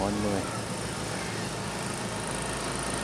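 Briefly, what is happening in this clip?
A motorbike coming along the road.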